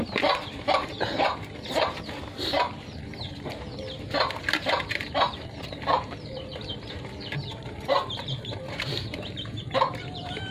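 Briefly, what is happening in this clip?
Puppies eating rice from a shared tub: rapid chewing, smacking and lapping.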